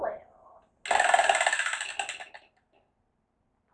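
Pegged prize wheel spinning, its rim pegs clicking rapidly against the pointer. The clicks slow and stop about two and a half seconds in as the wheel comes to rest.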